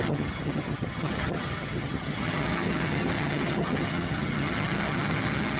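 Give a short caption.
Motor vehicle travelling across a bridge, heard from aboard: a steady engine hum under road and wind noise.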